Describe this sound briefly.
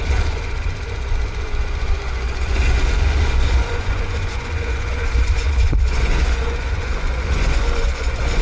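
Go-kart engine heard close up from the kart itself, its pitch rising as it accelerates and falling back as it slows for corners, over a constant heavy low rumble. A few brief knocks come through along the way.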